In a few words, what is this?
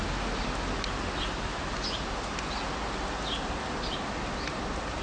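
bird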